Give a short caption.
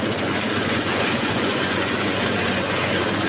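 Engine-driven corn husk chopper running steadily at speed, shredding dry corn husks as they are fed into the hopper: a constant low engine hum under a dense rushing chopping noise.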